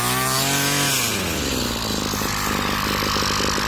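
Small 24cc two-stroke brush cutter engine running. It revs up in the first second, then drops back to a steady idle, with its idle set a little low.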